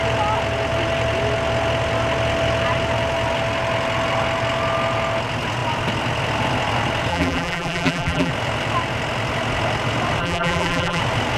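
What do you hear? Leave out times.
A fire engine's diesel engine idling steadily.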